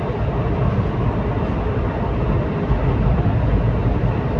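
Steady rumble of a vehicle driving along a paved road, engine and tyre noise with no sharp events.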